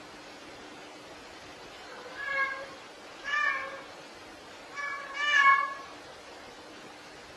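Domestic cat meowing quietly three times, about a second apart, the last meow the longest.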